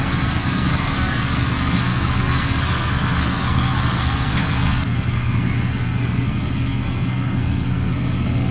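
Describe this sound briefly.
John Deere tractor's diesel engine running steadily under load as it pulls a round baler through the windrows.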